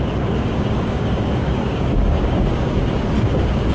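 Steady low background hiss and hum of room tone, with a brief low rumble a little over two seconds in.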